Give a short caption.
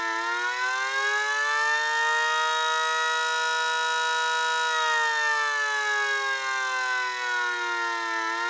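Homemade 9/12-port electric siren with vanes in its rotor, sounding an attack signal.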